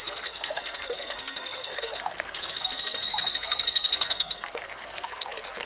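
Common flameback woodpecker (pelatuk bawang) calling: two rapid rattling trills of high, ringing notes, each about two seconds long with a short break between. The trilling stops for the last second or so, leaving faint background sound.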